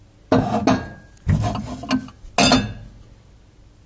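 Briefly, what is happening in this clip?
Rubbing and light clinks from handling black-glazed Gibson & Sons pottery tea ware, in four or five short bursts, some opening with a sharp click.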